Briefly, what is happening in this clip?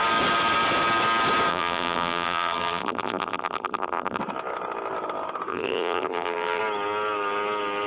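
Motor vehicles, engine tones rising and falling in pitch as they pass, with long held pitched tones over them.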